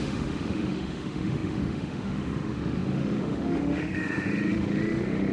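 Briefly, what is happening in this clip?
A motor vehicle engine running, its pitch rising as it speeds up.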